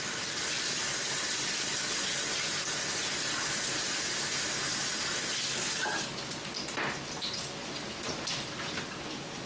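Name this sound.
frying food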